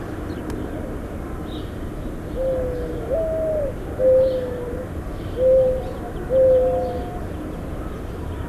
210325 Mourning Dove, calls, urban busy world, roof, 77mel 10am
Morning Dove coos, urban, Toronto. Roof mounted CS-10EM mics.